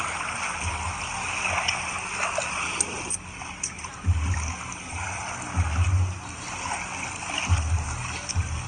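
Steady hiss of shallow seawater washing over a rocky tide flat, with low rumbles of wind buffeting the microphone a few times in the second half.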